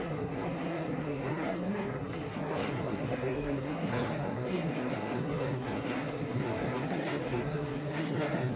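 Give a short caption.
Boeing 767-300 airliner's twin turbofan engines at takeoff climb power, passing overhead: a steady, heavy jet noise that grows louder, with a rough crackle and a high whine that slowly slides down in pitch.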